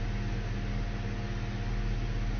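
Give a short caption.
Steady machine hum with an even hiss over it, unchanging throughout.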